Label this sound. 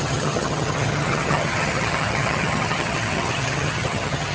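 stream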